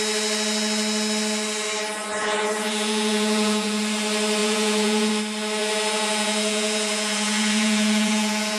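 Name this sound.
orbital sander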